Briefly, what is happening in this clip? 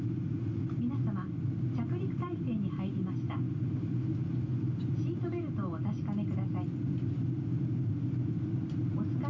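Steady low cabin roar of an ANA Boeing 777-200 in flight, the engine and airflow noise heard from a seat inside the cabin.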